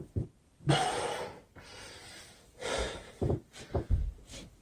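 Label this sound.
breathing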